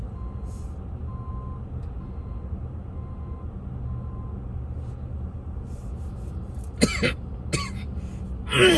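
Steady low engine and road rumble of a flatbed tow truck and surrounding traffic moving through an intersection, with faint short beeps in the first half. A person's voice makes a few short sounds near the end.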